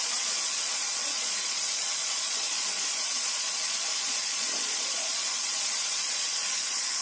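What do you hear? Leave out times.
Large vertical band saw running, its blade ripping lengthwise through a log as it is pushed through. The sound is a loud, constant hiss with a steady whine under it.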